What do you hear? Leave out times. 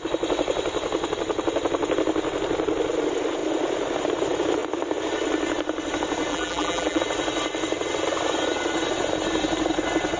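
CH-47 Chinook tandem-rotor helicopter with twin turboshaft engines hovering low and coming in to land, its rotors making a loud, steady, rapid chop.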